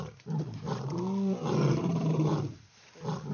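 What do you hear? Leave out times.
Lions roaring.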